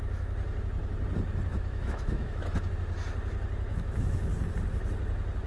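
Yamaha Ténéré 700's parallel-twin engine running steadily as the motorcycle rolls slowly along a dirt track, a steady low engine note throughout.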